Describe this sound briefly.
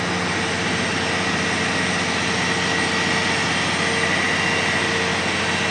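Steady drone of large Manitowoc crawler cranes' diesel engines and hydraulic drives running during a heavy lift. A mid-pitched hum and a higher whine hold steady throughout.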